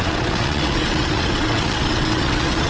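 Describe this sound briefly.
An engine idling steadily with a low hum.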